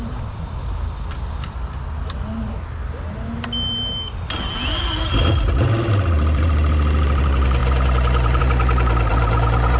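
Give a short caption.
Two short high beeps.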